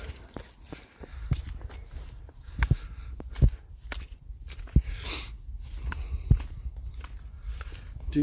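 Footsteps of a person walking on a grassy, muddy path: a few heavy thuds roughly a second apart, over a low rumble of wind on the microphone.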